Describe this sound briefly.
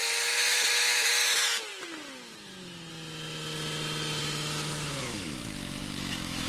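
Sport motorcycle engine held at high, steady revs during a burnout.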